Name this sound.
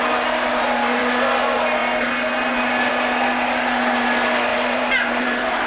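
vacuum cleaner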